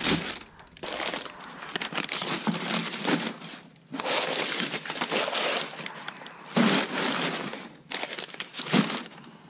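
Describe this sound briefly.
Crumpled kraft packing paper crinkling and rustling in loud bursts with short pauses, as it is pulled out of a cardboard shipping box.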